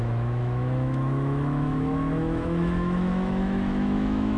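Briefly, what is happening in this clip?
Mazda Miata's four-cylinder engine pulling through the gears in the open-top car.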